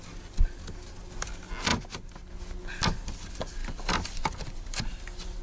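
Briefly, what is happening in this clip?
Scattered sharp clicks and light knocks of copper disc rivets and a hand tool being handled against fibre cement roof slates.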